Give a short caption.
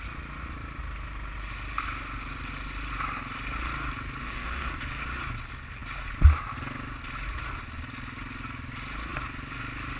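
Off-road motorbike engine running steadily as heard from a helmet camera, its pitch wavering with the throttle.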